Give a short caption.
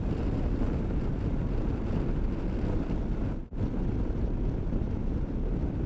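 Royal Enfield Himalayan 411cc motorcycle ridden at speed: a loud, steady rush of wind on the microphone over road and engine noise.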